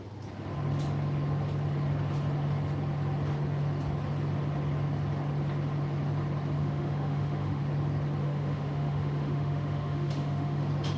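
Indesit IDC8T3 condenser tumble dryer running, with a loud steady hum that starts about half a second in and cuts off suddenly near the end: the condensate pump sending the collected water up to the water container. Light clicks of the load tumbling in the drum sound throughout.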